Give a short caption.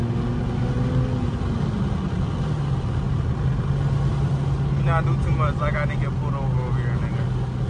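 Infiniti G35x's 3.5-litre V6 accelerating.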